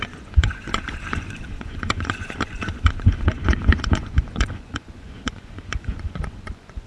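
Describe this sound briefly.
Water splashing and sloshing close up as a spring salmon is held in the river and released.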